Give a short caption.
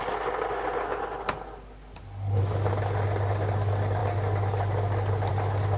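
Lottery ball draw machine starting up.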